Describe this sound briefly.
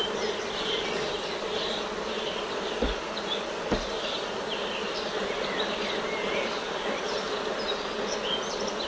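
Honeybees buzzing steadily over an open hive, with single bees whizzing past.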